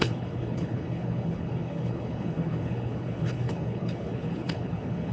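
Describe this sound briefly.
Oracle cards being handled on a wooden table: several short clicks and taps as cards are slid off the deck and set down.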